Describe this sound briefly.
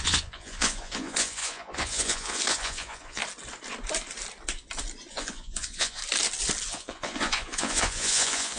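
Pokémon card premium collection boxes being handled and pried open: a busy run of clicks, crinkles and knocks from cardboard and plastic packaging.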